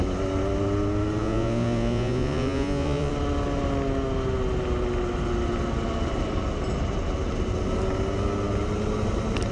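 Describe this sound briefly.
Racing go-kart engine heard from onboard, revving up in pitch along the straights and dropping back as it slows for corners, again and again through the lap. A few faint clicks sound over the engine.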